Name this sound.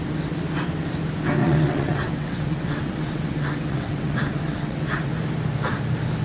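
breathing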